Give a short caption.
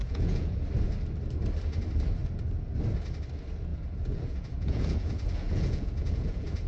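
Inside a double-decker bus on the move: a steady low rumble of engine and road noise, with scattered rattles from the body and fittings.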